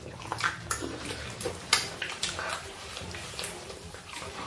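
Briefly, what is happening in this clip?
Close, wet eating sounds: two people chewing and smacking big mouthfuls of fufu with ogbono soup and goat meat, with many short irregular smacks and squelches.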